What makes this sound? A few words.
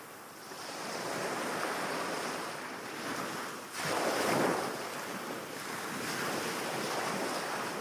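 sea waves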